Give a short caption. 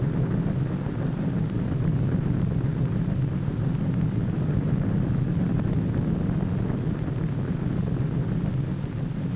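Steady low rumbling roar laid over footage of an atomic bomb blast's rising cloud column, with the hiss of an old film soundtrack.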